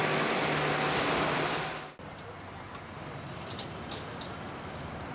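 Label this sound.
traffic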